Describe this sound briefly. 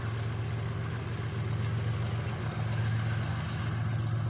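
Pakistan Railways GEU40 diesel-electric locomotive's engine running as it hauls a loaded coal train closer, a low steady hum that grows slowly louder. A few short high chirps sound over it.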